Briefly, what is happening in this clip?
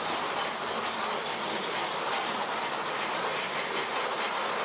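Big Thunder Mountain Railroad mine-train roller coaster running along its track: the loud, steady noise of the coaster cars and wheels on the rails.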